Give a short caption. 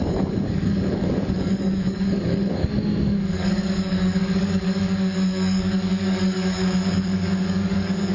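Quadcopter's electric motors and propellers buzzing steadily, heard from the aircraft itself, the pitch stepping slightly up and down with throttle.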